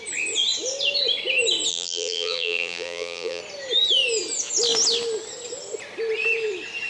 Soundscapes > Nature
Forest atmosphere 008(localization Poland)
ambience, ambient, atmosphere, background, birds, birdsong, calm, environmental, European-forest, field-recording, forest, natural, nature, outdoor, peaceful, Poland, rural, soundscape, wild